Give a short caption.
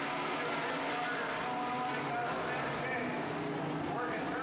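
A field of IMCA modified dirt-track race cars running around the oval, several engines heard together, their pitches rising and falling.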